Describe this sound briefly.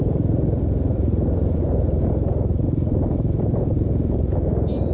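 Royal Enfield motorcycle's single-cylinder engine running steadily under the rider at road speed, a low rumble.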